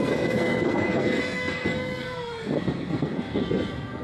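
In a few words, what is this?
model airboat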